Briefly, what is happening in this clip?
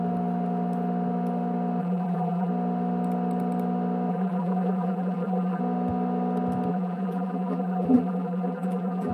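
500 GB USB hard disk drive running with a loud, steady hum made of several fixed tones, with faint scattered clicks.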